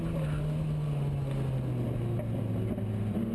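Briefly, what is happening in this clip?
GT2 race car engine heard on board at racing speed.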